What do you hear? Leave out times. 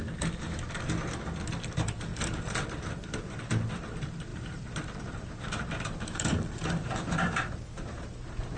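Close handling noise of a bundle of insulated ballast wires being gathered and twisted together: irregular rustling and small clicks as the wires brush and tap against the sheet-metal fluorescent fixture.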